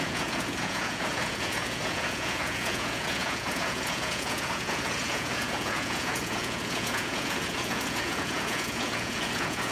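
The hydraulically driven rod chain of a 42-inch-wide D-10T potato digger running empty with a steady metallic clatter, over an idling tractor. The clatter cuts off at the very end as the chain stops and the hydraulic circuit goes onto relief.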